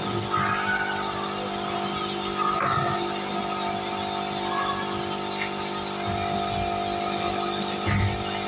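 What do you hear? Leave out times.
Stuffed paratha frying in oil on an iron tawa over low heat: a faint steady sizzle under a constant hum.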